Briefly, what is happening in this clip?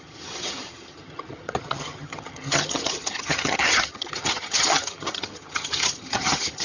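Plastic shrink wrap on sealed trading card boxes crinkling and tearing as it is handled and pulled off, with irregular rustles and a few light knocks of the cardboard boxes on the table.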